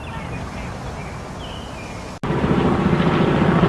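Helicopter flying overhead, its rotor beating in a fast, even pulse that starts abruptly about two and a half seconds in and grows slightly louder. Before it there is only faint outdoor ambience.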